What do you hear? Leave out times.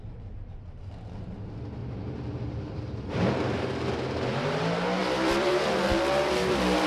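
Pro Stock drag-racing cars' engines running low at the starting line.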